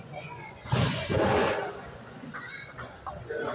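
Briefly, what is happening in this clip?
Indistinct talk from people around a table tennis table.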